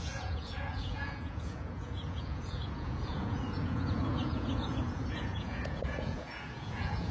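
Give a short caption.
Steady low rumble with faint, scattered animal chirps and clucks in the background.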